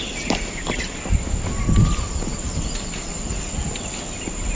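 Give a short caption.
Outdoor ambience: birds chirping, a steady high-pitched hum, and wind rumbling on the microphone.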